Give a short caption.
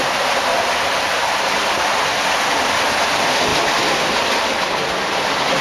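Model railway trains running on the track: a steady rolling whirr and rumble of small wheels on rails and the locomotives' motors.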